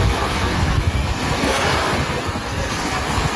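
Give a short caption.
Wind buffeting the microphone in uneven gusts over a steady wash of rippling lake water.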